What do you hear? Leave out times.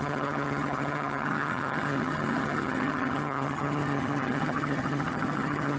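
Robinson R44 helicopter running at the hangar and lifting off.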